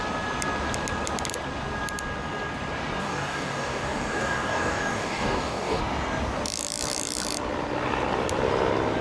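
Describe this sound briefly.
Fly reel ratchet clicking in short bursts.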